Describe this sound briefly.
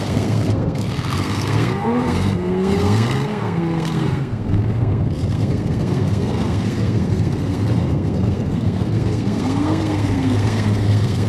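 Demolition derby vans' engines revving up and down over and over.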